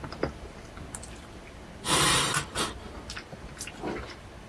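Mouth sounds of a person eating a soft, liquid-filled chocolate: faint lip and tongue clicks, and a loud breathy rush about two seconds in that ends in a sharp click, followed by a few softer breaths.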